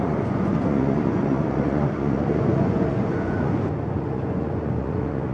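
Steady city street traffic noise: cars passing and running at an intersection, a continuous rumble with faint engine tones; the upper hiss drops away about three and a half seconds in.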